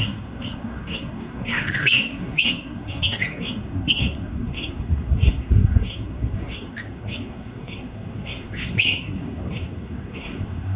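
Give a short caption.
Birds calling in a flowering tree where rainbow lorikeets are feeding.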